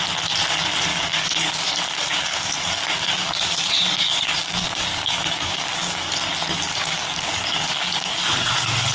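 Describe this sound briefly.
Katla fish-fat fritters frying in hot mustard oil in a kadai, sizzling and crackling.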